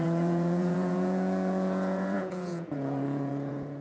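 Rally car engine held at high revs, its note climbing slowly, then a gear change about two and a half seconds in. It carries on at a lower pitch and fades.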